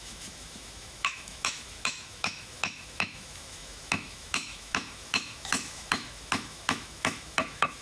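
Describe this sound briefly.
Wooden club knocking bamboo stakes into the ground.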